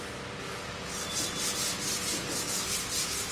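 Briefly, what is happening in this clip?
Sandpaper rubbed by hand over dried body filler on a plastic motorcycle fairing panel, in quick back-and-forth strokes.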